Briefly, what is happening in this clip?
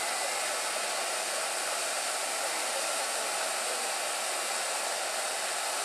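Hand-held tube firework (tezutsu hanabi) spraying a fountain of sparks.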